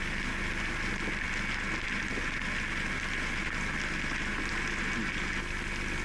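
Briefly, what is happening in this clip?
Underwater ambient noise of the sea heard through a camera housing.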